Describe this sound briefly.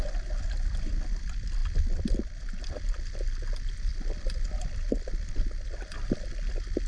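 Muffled water noise from a camera held just below the surface in waves.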